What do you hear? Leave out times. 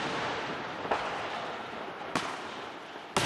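Aerial firework shells bursting in quick succession: many sharp bangs over a continuous crackle and rumble.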